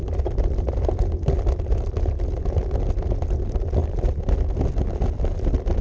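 Bicycle tyres rumbling and clattering over the boards of a wooden plank bridge: a dense run of small irregular knocks over a steady low rumble.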